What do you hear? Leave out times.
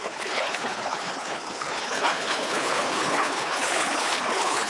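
Small sea waves washing against a rocky shore, a steady rushing splash that swells and eases gently.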